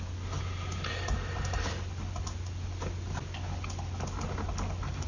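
Pen writing on paper: faint, irregular clicks and scratches of the pen tip as symbols are written, over a low steady hum.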